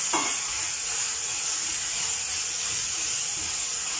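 Onions, garlic and ginger frying in olive oil in a stainless steel frying pan: a steady sizzle as they are stirred around.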